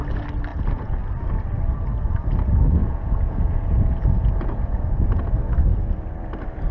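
Wind buffeting the microphone in uneven gusts over choppy lake water lapping around a small aluminium fishing boat, with a faint steady hum underneath.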